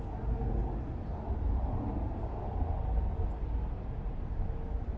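Street traffic noise: a steady low rumble of vehicle engines with a faint steady hum.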